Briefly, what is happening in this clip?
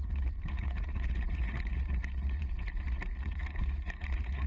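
Wind rushing and buffeting over an action camera's microphone while riding a mountain bike fast down a dirt trail: a loud, steady rush, deepest in the low end.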